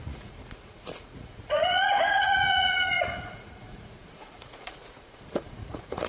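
A rooster crows once about one and a half seconds in, a single rising-then-held call lasting about a second and a half. Around it come a few sharp snaps and clicks of dry sticks being shifted in a log pile.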